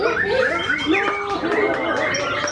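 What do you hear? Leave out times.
Several white-rumped shamas singing at once: loud, varied whistles and quick phrases overlapping.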